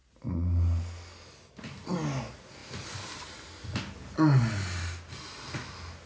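A man groaning in distress: several drawn-out groans, each falling in pitch, with heavy breaths and gasps between them.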